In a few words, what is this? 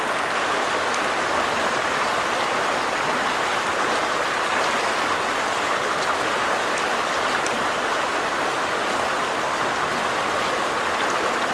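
stream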